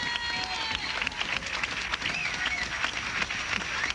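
Audience applause: many hands clapping in a dense, even patter.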